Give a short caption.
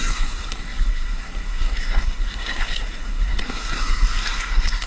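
Paddle strokes in lake water.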